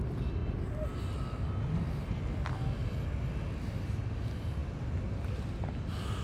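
Steady low rumble of outdoor background noise across a parking lot, with distant vehicle sounds.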